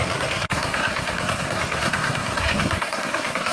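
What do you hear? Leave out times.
Old farm tractor's engine running steadily under plowing load, a fast even chug at a constant level.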